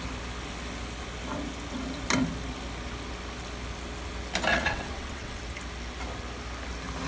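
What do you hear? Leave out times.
Batches of matri frying in hot oil with a steady soft sizzle, while a metal slotted skimmer clinks and scrapes against the pan and plate several times as the golden-brown, fully cooked pieces are lifted out.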